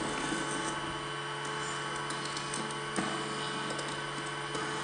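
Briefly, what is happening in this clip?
LTO Ultrium tape drive loading a cartridge.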